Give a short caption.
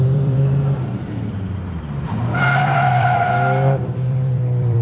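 A drift car's engine revving hard as the car slides through a corner.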